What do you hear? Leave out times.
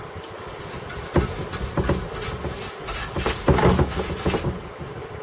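A paintbrush scrubbing and dabbing liquid onto a rusty steel machine-gun ammunition drum, with irregular brushing and handling noise. Sharp knocks and clinks come in between.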